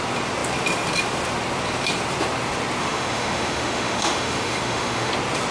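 A screwdriver levering a rusty front brake caliper on its slides gives a few scattered light metallic clicks, the sharpest about four seconds in, over a steady background hiss.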